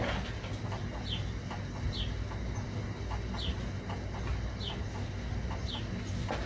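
A bird chirping over and over, a short falling chirp about once a second. Two louder short squeaks come near the end.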